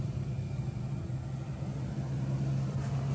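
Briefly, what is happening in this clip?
Steady low engine hum of a motor vehicle running in the background.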